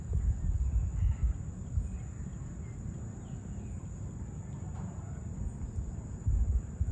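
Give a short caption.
Rural evening ambience.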